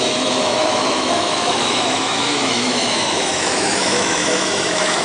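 Off-road military motorcycle engines running steadily as the bikes ride across a muddy course, a continuous engine drone whose pitch wavers slightly.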